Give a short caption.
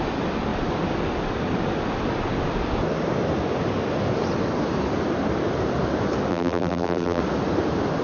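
Steady rushing of river water running over a small cascade and riffle.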